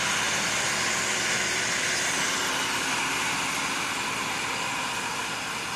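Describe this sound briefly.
Massey Ferguson tractor diesel engines working hard in a chained tow, hauling a stuck MF 385 and its loaded trolley out of mud, the sound slowly fading as they move off.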